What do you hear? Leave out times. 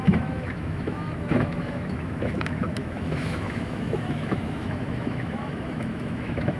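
Wind on the microphone and water washing around a boat on open sea, under a low steady hum, with a few small knocks.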